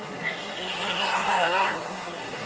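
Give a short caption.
Two-stroke racing kart engines running, their high buzzing notes rising and falling in pitch as they work through the corners.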